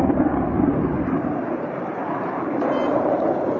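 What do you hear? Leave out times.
A JF-17 Thunder fighter's Klimov RD-93 turbofan at high power in a display flight: a continuous jet roar whose pitch shifts as the aircraft turns overhead.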